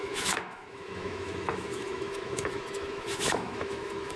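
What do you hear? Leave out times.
Cleaver chopping cucumber on a wooden cutting board.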